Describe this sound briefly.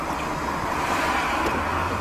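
Car engine running, heard from inside the cabin.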